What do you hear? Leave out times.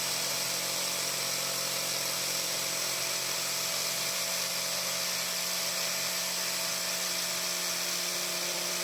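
Handheld angle grinder running steadily, its spinning disc grinding grooves into a wooden hiking-stick handle to carve a diamond grip pattern.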